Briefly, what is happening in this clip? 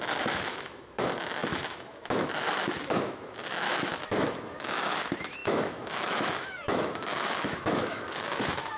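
Aerial fireworks firing in a rapid sequence.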